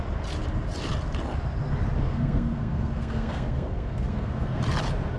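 A steel bricklaying trowel scraping mortar along the face of a course of concrete blocks, several short scrapes, over a steady low rumble.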